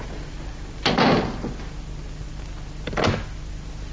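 A door being shut, with a noisy thud about a second in, followed about two seconds later by a single sharp click at the door.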